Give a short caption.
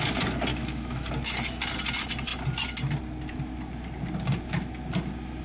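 Komatsu PC78US mini excavator digging soil: its diesel engine runs steadily while the steel bucket scrapes and knocks, with many sharp clanks.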